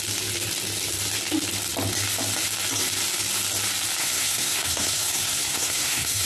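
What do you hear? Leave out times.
Sliced onions hitting hot oil in a kadai.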